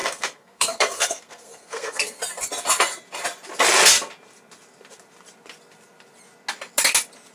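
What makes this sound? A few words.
dishes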